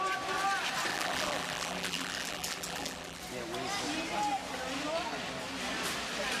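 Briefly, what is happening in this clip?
Several spectators' voices overlapping throughout, talking and calling out indistinctly.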